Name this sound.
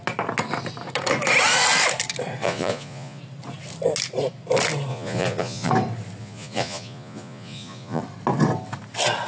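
impact wrench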